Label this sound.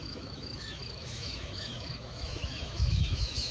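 starling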